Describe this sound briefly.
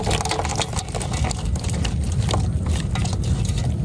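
Water splashing and dripping as a fish trap's wet catch of small fish, shrimp and eels is poured out into a plastic basket over a metal basin, with many small irregular wet taps and flicks.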